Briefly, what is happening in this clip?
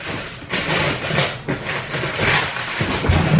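Food being put away in a refrigerator: rustling of packaging and items shifted about on the shelves.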